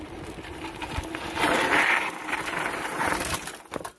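Bicycle rolling fast downhill on a rough dirt trail: a steady rush of tyre noise with frequent small knocks and rattles over bumps, swelling about halfway through.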